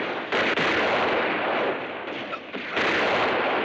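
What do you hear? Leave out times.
Heavy gunfire in a film shootout: shot after shot in rapid, near-continuous succession.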